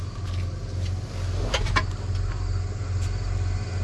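Tractor engine idling steadily, heard from inside the cab, with a couple of short clicks about two seconds in.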